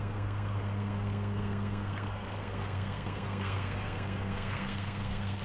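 Lawn mower engine running steadily, a constant low hum; a higher airy hiss rises in the second half.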